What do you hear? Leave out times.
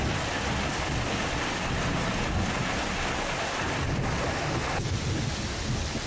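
Heavy rain falling steadily, with thunder rumbling again and again.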